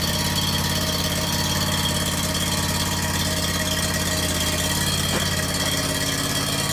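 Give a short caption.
Wright stand-on mower's Kawasaki engine running steadily at close range while the mower is driven slowly forward into the trailer lock.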